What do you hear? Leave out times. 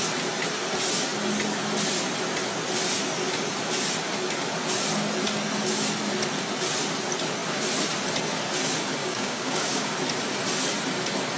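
Infeed conveyor of a PFM Hurricane flow wrapper running.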